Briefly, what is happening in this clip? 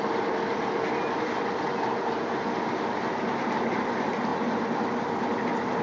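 A turntable turning with a small diesel shunting locomotive, a DB Köf II, running on it: a steady hum.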